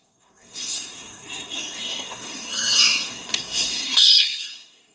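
Pet parakeet calling: a few soft chirps that fall in pitch about three seconds in, then one short, shrill screech about four seconds in, the loudest sound.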